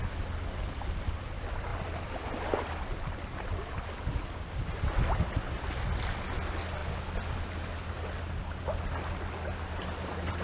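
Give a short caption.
Small choppy waves lapping and splashing against seaweed-covered shore rocks, with a steady low rumble of wind on the microphone.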